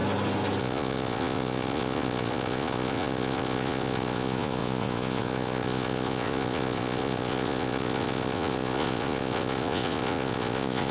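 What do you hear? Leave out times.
Steady low machine hum over a constant even hiss, with no change in level or pitch.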